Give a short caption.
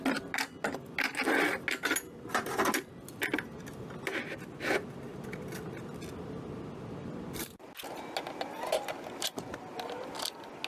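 Metal clanks and knocks as steel bar stock is handled.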